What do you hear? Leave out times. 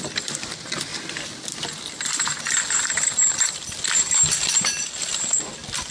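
Draught horse dragging a log on a chain through woodland: irregular clinks and rattles of the chain and harness, with knocks and crackles of hooves, feet and the log over twigs on the forest floor.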